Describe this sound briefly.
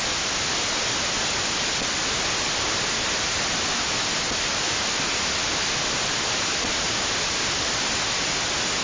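Loud, steady static hiss, even and unchanging throughout, with nothing else audible through it.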